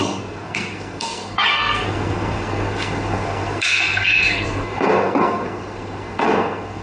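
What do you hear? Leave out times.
Heavy meat cleaver chopping mutton on a wooden butcher's block.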